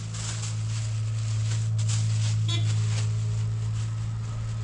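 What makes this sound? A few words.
plastic bag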